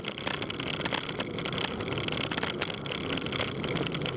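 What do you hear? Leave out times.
Loud, steady wind rush and rattle on the microphone of a camera riding along on a moving bicycle.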